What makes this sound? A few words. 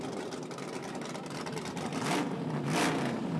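drag car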